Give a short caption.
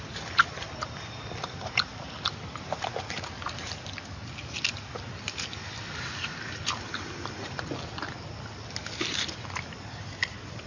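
A macaque chewing and biting fruit at close range: irregular clicks and smacks, a few of them sharper, over a steady background hiss.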